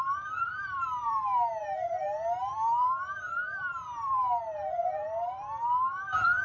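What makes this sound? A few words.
siren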